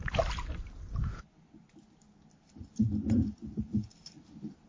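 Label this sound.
water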